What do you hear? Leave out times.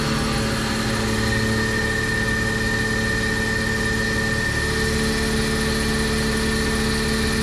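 Tormach CNC mill with its spindle in the low belt range, driving a 3/8-inch end mill through Hastelloy X under flood coolant. The cut runs steady and smooth, with no chatter: a mechanical drone and coolant hiss.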